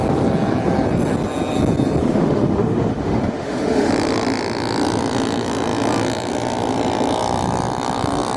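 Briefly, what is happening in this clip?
Several motorcycle engines running and revving as the bikes race over the sand, the pitch wavering up and down as they accelerate and ease off. The engines keep going the whole time, mixed into a steady rushing noise.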